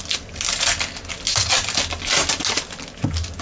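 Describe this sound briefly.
Foil wrappers of Prizm basketball card packs crinkling and tearing as they are ripped open by hand, in irregular sharp bursts.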